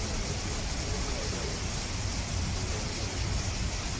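Steady background hiss and low rumble, with faint voices of people in the distance.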